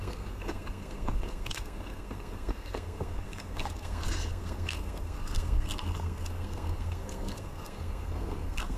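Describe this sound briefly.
A man chewing and biting a hand-eaten mouthful of rice, fried fish and boiled water spinach: a quick, uneven run of small mouth clicks and crunches.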